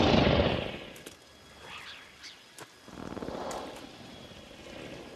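A loud whoosh that sweeps down and fades over about a second, followed by quiet, dark ambience with a few faint clicks and short chirps.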